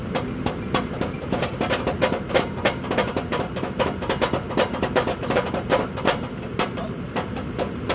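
Borewell drilling rig running: a steady engine drone with a high whine, overlaid by rapid, irregular metallic clicks and knocks at the drill head, several a second and thickest in the middle.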